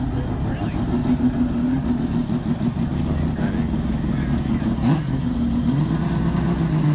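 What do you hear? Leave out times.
A car engine idling steadily, with people talking nearby.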